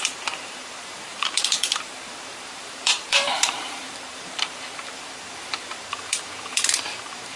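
Ratcheting clicks of a hand driver with an extension and socket, tightening valve cover bolts. Short runs of quick clicks, with two louder sharp clicks about three seconds in.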